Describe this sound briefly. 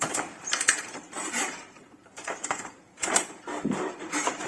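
Lee Pro 1000 progressive reloading press being cycled by hand: a run of metallic clicks and clanks from the ram, the indexing shellplate and the bullet feeder.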